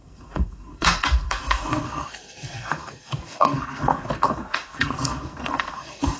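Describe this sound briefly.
Cotton-spandex PICC line sleeve rustling and rubbing as it is pulled and rolled off a training arm, with irregular scrapes and a few sharp knocks and clicks from handling the arm.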